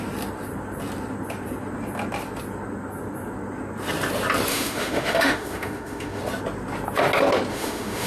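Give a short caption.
Handling of an old rechargeable fan's plastic housing and hand tools.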